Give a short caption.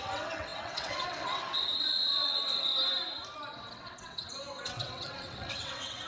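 Basketball game sound in a gym: a ball dribbling on the hardwood floor, with voices calling out across the court.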